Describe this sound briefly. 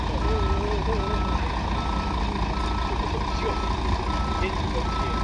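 Articulated single-deck bus reversing.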